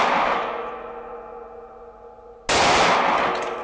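Two shots from an HS Produkt HS-9 subcompact 9x19 mm pistol, one right at the start and another under three seconds later. Each is a sudden loud crack followed by a ringing tail that fades over about two seconds.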